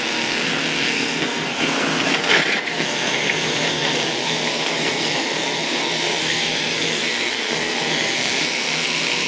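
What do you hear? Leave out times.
Hyundai Robex 215L crawler excavator's diesel engine and hydraulics working steadily as it swings and digs.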